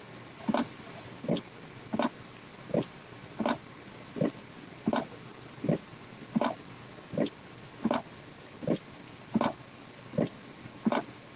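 Hand-made low-temperature-difference Stirling engine running on the heat of a palm, its mechanism giving a faint, steady tick about one and a half times a second, the ticks alternating louder and softer.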